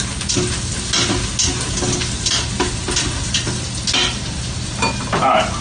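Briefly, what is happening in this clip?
A utensil stirring onions and garlic sautéing in an Instant Pot's stainless steel inner pot: irregular sharp clinks and scrapes against the pot over a faint sizzle.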